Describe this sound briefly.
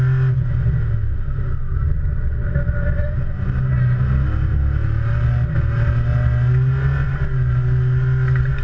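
Racing car's engine heard from inside its stripped, roll-caged cabin, revving up and dropping back over and over as the car accelerates, shifts and slows through the corners. Sharp knocks and rattles come through now and then.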